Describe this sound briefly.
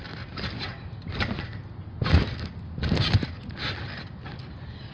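A person bouncing on a trampoline.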